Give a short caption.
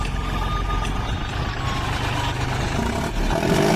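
John Deere 5036D tractor's three-cylinder diesel engine running steadily under load while the tractor is held up on its rear wheels.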